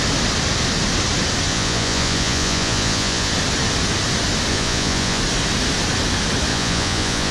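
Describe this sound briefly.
Devil's Throat at Iguazú Falls.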